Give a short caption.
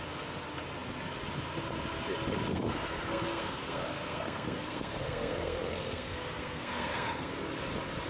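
Doosan DX225LC excavator's diesel engine running steadily as the machine digs.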